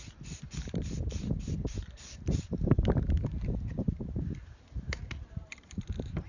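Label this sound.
spray can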